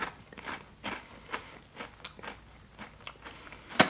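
A person chewing a Pringles potato chip with the mouth closed, with irregular crunches a couple of times a second.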